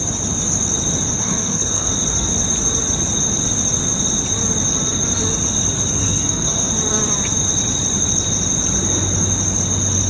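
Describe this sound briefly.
Insects calling in a steady, high-pitched chorus at two pitches, the higher one louder.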